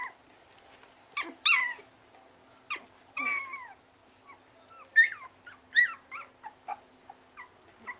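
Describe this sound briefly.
White puli puppies yipping and squealing.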